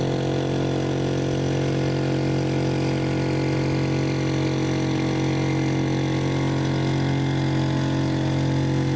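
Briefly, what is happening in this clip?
Engine of a TEAM Mini-Max-line ultralight aircraft running steadily at low power while the plane taxis, its pitch holding constant.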